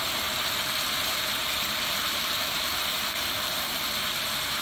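Steady sizzle of a pan of fish stewing with onion and pepper as raw rice is poured in, with one faint tick a little past halfway.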